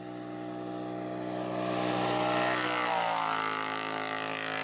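Straight-piped 2018 Polaris RZR Turbo S side-by-side with an Agency Power race exhaust passing at speed. Its turbocharged twin-cylinder engine grows steadily louder as it approaches, then drops in pitch about two and a half seconds in as it goes by and moves away.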